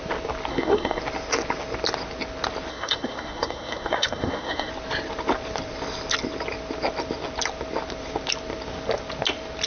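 Close-miked chewing of a mouthful of pasta with crispy breaded chicken cutlet and a whole pepperoncini: wet mouth sounds with short sharp crunches and clicks scattered through, one louder crunch near the end.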